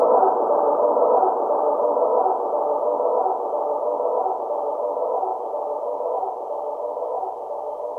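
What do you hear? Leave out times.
Looped electric-guitar ambient drone through delay, vibrato and reverb pedals: a sustained chord of steady tones with a soft, regular pulse, fading out slowly and evenly, the higher tones dying away first.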